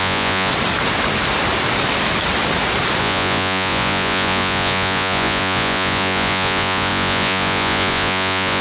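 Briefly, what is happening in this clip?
Steady rain falling.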